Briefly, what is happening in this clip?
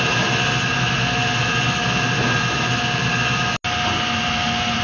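An electric mincer grinding tangerine pulp gives a loud, rough motor noise.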